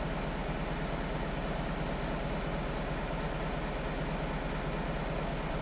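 Tractor diesel engine running steadily while reversing a wagon slowly into place. A few louder knocks come in near the end.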